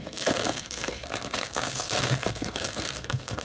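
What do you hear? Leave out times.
Plastic wrapper of a Panini Threads basketball card value pack being picked at, torn open and crinkled by hand.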